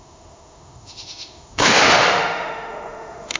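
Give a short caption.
Antique Colt Single Action Army revolver firing blackpowder .45 Long Colt cartridges.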